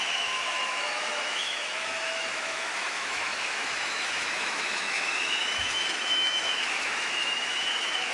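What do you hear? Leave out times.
Large concert-hall audience applauding, with whistles rising above the clapping.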